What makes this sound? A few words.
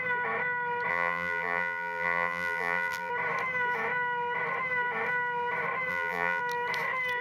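child's voice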